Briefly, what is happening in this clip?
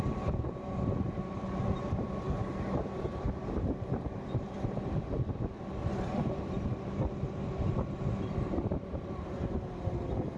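Steady engine and road noise of a vehicle driving along a highway.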